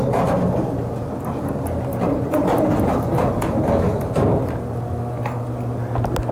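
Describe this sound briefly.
Westinghouse hydraulic elevator in service.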